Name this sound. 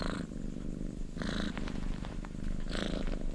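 cat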